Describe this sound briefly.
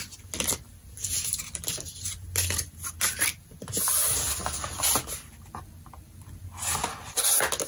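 Hands handling photocards, album covers and card packaging: irregular rustling, sliding and scraping of card and paper.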